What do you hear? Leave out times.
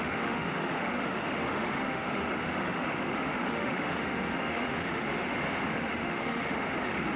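Loud, steady rush of fast, churning white water.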